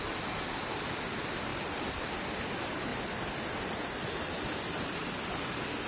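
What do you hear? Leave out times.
Natural waterfall: a steady rush of falling, splashing water.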